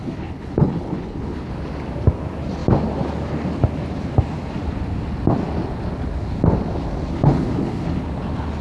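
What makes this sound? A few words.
fireworks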